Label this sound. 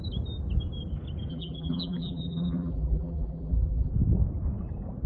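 bird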